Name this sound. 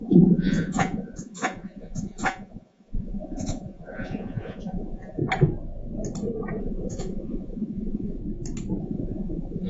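button clicks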